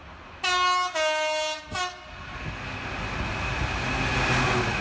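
Train horn sounding three notes, a higher one, a lower one, then a short higher blip. It is followed by the rumble of the train drawing near, growing steadily louder, with a faint high whine over it.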